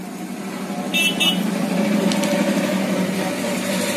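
A steady low mechanical hum that grows louder about a second in, with two short clicks close together shortly after.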